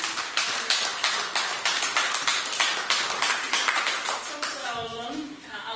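Audience applauding: many hands clapping, dense and loud, thinning out about four and a half seconds in as a woman's voice begins.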